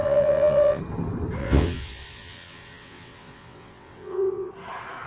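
Kyoto Municipal Subway 20 series train's door buzzer sounds a steady tone that stops about half a second in, the doors shut with a thump, and a burst of compressed-air hiss follows for a couple of seconds as the doors close and the train gets ready to leave. A short low beep sounds near the end.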